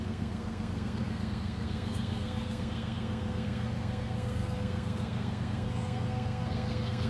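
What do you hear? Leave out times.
2TE116UD diesel locomotive approaching at the head of a freight train, its engines a steady low drone that slowly grows louder.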